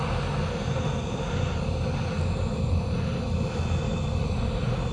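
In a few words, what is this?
blowtorch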